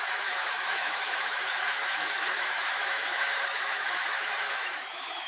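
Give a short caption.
Handheld electric power tool cutting into a concrete floor: a steady, loud grinding noise with a high motor whine.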